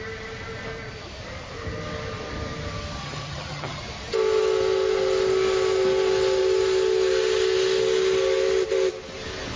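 Paddle-wheel riverboat's steam whistle blowing one long, loud chord of several notes for about four and a half seconds, starting about halfway through and cutting off suddenly near the end.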